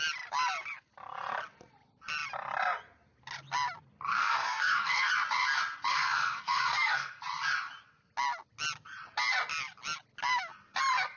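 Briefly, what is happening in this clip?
A pair of demoiselle cranes calling back and forth: loud, honking calls repeated in rapid runs, with a few short gaps.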